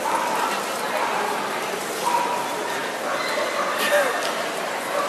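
A dog whining a few short times over steady, indistinct crowd chatter filling a large hall.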